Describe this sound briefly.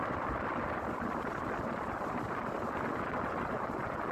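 Steady rushing wind and road noise from a moving vehicle.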